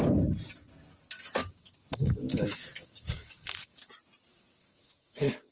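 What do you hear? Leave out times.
Crickets chirping steadily.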